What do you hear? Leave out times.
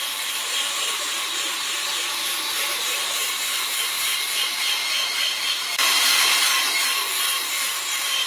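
A polishing pad on a power drill spinning against a glossy plastic netbook lid.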